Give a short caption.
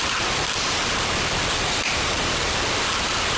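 Crimson-bellied conure working at the keys of an old computer keyboard with its beak: irregular plastic key clicks.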